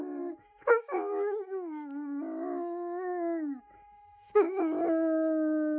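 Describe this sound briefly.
Black long-coated German Shepherd-type dog (a wolfdog) howling, set off by sirens.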